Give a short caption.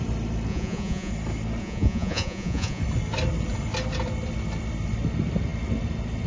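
Kubota KX36-2 mini excavator's diesel engine running under hydraulic load as the machine works its boom and bucket and tracks about.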